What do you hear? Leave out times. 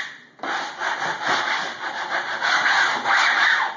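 Vinyl wallcovering being smoothed onto a wall, a run of scraping rubbing strokes over the sheet.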